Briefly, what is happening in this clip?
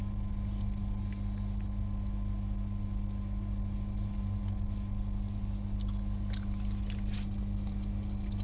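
Steady drone and hum of a vehicle running at a constant pace.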